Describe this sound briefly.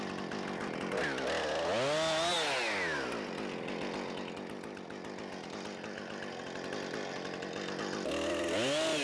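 Husqvarna Rancher 455 two-stroke chainsaw cutting tree limbs, its engine revving up sharply and dropping back several times, with a lower steady running in between.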